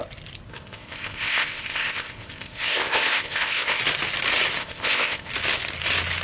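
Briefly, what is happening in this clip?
A few light clicks and taps of a cardboard advent-calendar drawer being pulled open.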